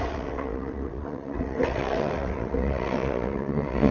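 Front-loading washing machine with an inverter motor, its drum turning a load of wet clothes before it speeds up into the fast spin: a steady low rumble.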